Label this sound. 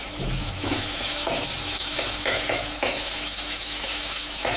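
frying food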